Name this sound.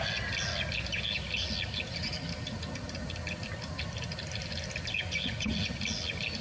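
bird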